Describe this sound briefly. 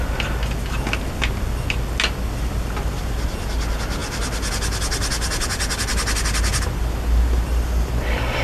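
A paintbrush at work with copper shimmer watercolor.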